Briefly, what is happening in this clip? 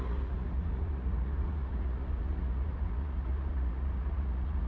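Street traffic running steadily beside the pavement, with a constant low rumble.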